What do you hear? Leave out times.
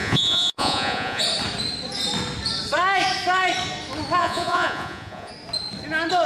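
Live indoor basketball play on a hardwood gym court: the ball bouncing, sneakers squeaking, and players shouting to each other, all echoing in the hall.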